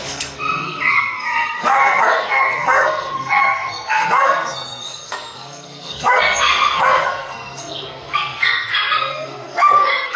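Several dogs behind wire-mesh pen doors barking and yipping, with short calls overlapping in repeated bursts and a brief lull about halfway through.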